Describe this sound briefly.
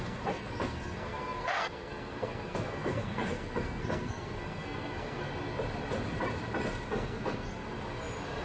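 Empty coal hopper cars rolling slowly by, a steady rumble with wheels clicking over the rail joints.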